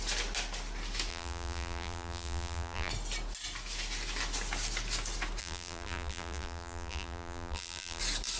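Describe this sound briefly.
Stainless steel kitchen knife blades slicing through a sheet of paper held in the air, a test of how sharp they are.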